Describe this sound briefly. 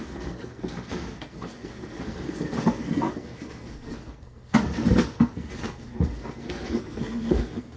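Rummaging and handling noise off microphone during a search for magnetic card holders.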